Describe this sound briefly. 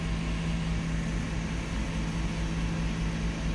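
A steady, low mechanical hum on one constant pitch, with a low rumble beneath it.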